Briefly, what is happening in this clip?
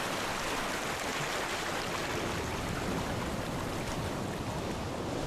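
Small ocean waves washing in over sand and shallow water, a continuous rush that swells and eases, with wind on the microphone.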